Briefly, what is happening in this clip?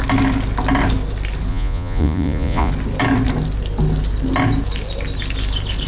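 A wooden spoon stirring thick tomato sauce in a nonstick frying pan as it simmers: faint scrapes and scattered light taps against the pan.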